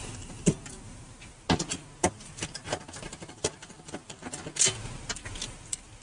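A few faint, irregular clicks and ticks from a screwdriver backing out the screw that holds a desktop computer's side panel, the loudest about five seconds in.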